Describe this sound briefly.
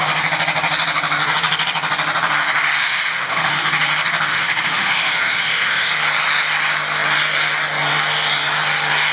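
Farm tractor's engine running flat out under heavy load while it drags a weight-transfer pulling sled through mud. Loud and steady.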